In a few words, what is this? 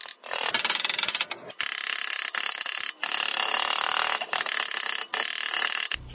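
hammer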